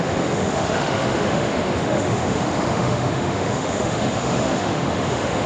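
Steady background noise of a large indoor shopping-mall atrium: an even hum and hubbub with no distinct event.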